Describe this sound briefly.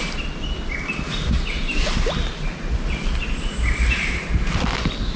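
Small birds calling and singing faintly, in short repeated chirping phrases.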